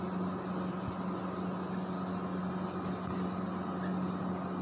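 Steady mechanical hum with one constant low tone over an even hiss, and a single faint tap a little past three seconds in.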